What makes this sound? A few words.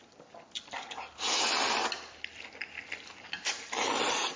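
noodle slurping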